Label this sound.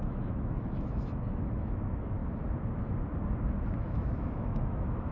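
wind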